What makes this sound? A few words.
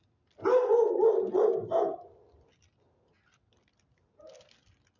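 dog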